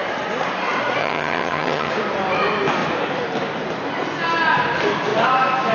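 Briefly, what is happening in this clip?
A futsal ball being kicked and bouncing on the court, with repeated sharp thuds, under a steady mix of players' and spectators' shouts and chatter in a large hall.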